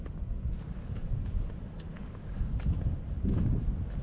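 Wind buffeting the microphone: a low, uneven rumble that swells near the end.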